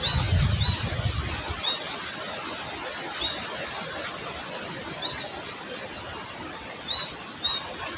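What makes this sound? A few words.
wind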